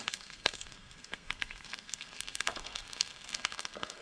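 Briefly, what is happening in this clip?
Coral trout pieces frying in hot oil in a pan.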